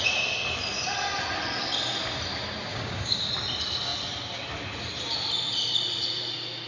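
Basketballs bouncing on a hardwood gym floor in a large echoing hall, with short high-pitched squeaks and voices in the background.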